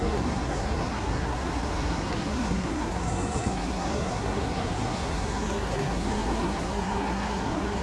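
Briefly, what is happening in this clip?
Racing go-kart running at speed, a steady motor and tyre noise heard from on board the kart.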